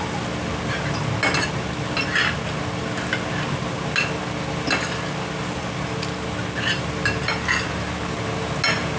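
Metal fork and spoon clinking and scraping against a dinner plate: a scattered series of short, sharp clinks, the loudest about eight and a half seconds in, over a steady low hum.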